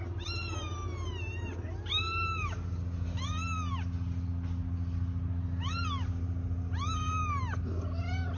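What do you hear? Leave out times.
Kitten mewing over and over.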